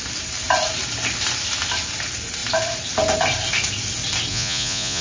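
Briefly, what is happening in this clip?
Shrimp sizzling in oil in a frying pan, stirred with a spatula that knocks against the pan several times.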